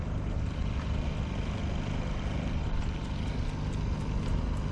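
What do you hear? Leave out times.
A vehicle running steadily, with a constant low engine hum and road noise.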